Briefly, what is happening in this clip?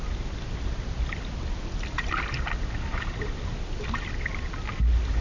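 Canoe paddling: a paddle dipping and pulling through calm river water.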